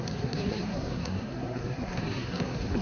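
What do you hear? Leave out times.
Wind rushing over a bike-mounted Cycliq camera's microphone, with tyre and road noise.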